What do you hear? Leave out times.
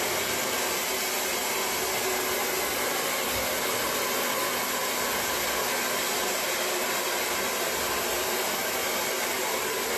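Handheld hair dryer blowing steadily as it dries damp hair.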